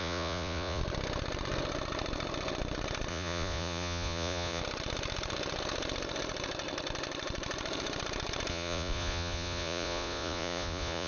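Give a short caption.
Impact wrench hammering steadily and rapidly without a break, turning the bolt of a puller that is drawing a planet gear pin out of a dozer final drive.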